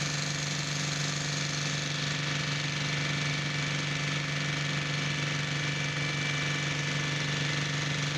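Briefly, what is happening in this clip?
Engine of a portable borehole drilling rig running steadily under load while drilling a water well.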